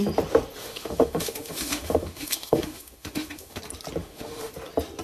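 Close, wet chewing and lip-smacking of people eating millet-flour dhido and greens with their hands, with irregular small clicks and squelches of fingers working the soft food on metal plates.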